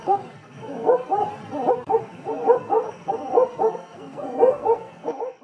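Owl calling: a rapid run of short hooting notes that rise and fall, mostly in pairs, about three a second, stopping just before the end.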